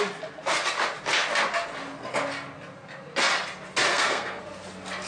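Metal stepladder being shifted and set against a wall: several rattling scrapes and knocks of its rails, with a sharper knock about four seconds in.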